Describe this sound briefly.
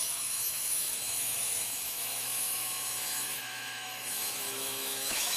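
A 5-horsepower SawStop cabinet table saw ripping 3/4-inch plywood.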